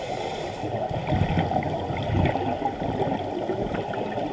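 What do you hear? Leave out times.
Muffled underwater noise heard through a GoPro's waterproof housing: a steady low bubbling crackle.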